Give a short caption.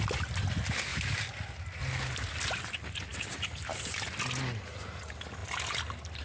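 Hands digging and scooping through wet mud and shallow water, with squelching, sloshing and many sharp short splats as the mud is worked by hand to catch fish.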